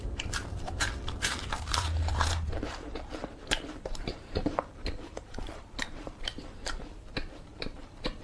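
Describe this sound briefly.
Close-miked eating sounds: chocolate cookie pieces and cream cake being bitten and chewed, with many crisp crunches and wet mouth clicks throughout, over a low steady hum.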